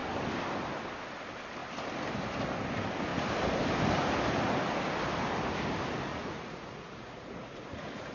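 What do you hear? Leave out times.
Ocean surf.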